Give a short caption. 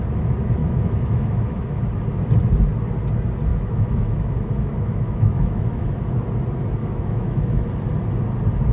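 Car driving.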